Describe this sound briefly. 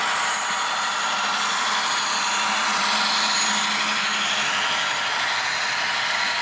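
Model diesel-hauled freight train running along the layout track: a steady rolling, whirring noise of wheels and motor, swelling slightly as the train passes close by.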